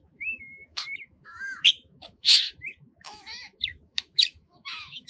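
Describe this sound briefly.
Male blue budgerigar warbling: a fast, continuous chatter of chirps, short whistles and sharp clicks.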